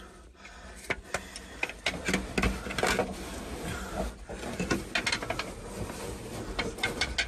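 Irregular scraping, rustling and small knocks of a person's body and clothing against rock while squeezing down through a narrow crevice.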